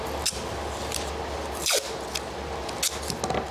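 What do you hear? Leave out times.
Strips of tape being torn off and pressed down layer by layer onto a wooden jig block to build up shims: a scattering of short crackles and small rips.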